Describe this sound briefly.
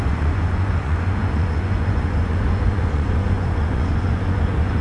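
Diesel freight locomotives running as the train moves by.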